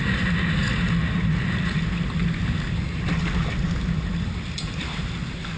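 Water sloshing and lapping around a sea kayak as it is paddled, with a low, fluttering wind rumble on the microphone.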